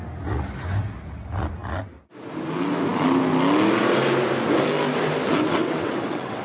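Monster truck engines revving hard, the pitch climbing and falling with the throttle. The sound breaks off abruptly about one and a half seconds in, and another truck's engine takes over.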